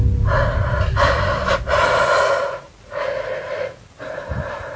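A person breathing heavily: about five breaths in a row, each under a second, with short pauses between them.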